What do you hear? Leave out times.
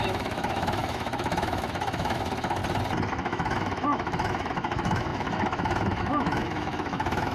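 Mahindra 575 DI tractor's diesel engine idling with an even clatter, while several people talk around it.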